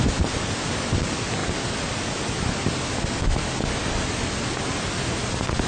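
Steady rushing noise of a Cessna 172's four-cylinder Lycoming engine and propeller, heard from inside the cabin while the plane is on the ground. Several sharp knocks come through it in irregular clusters, the strongest two near the end.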